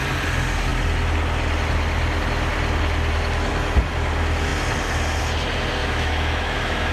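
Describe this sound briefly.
Detroit Diesel 8V-71N two-stroke V8 diesel held at raised speed.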